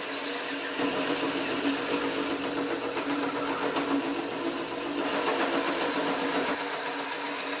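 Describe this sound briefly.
Drill press running a hole saw through 1/4-inch aluminium plate.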